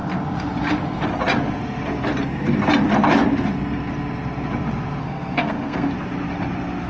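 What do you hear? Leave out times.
Hitachi EX200 long-reach excavator's diesel engine running steadily as it works its hydraulics.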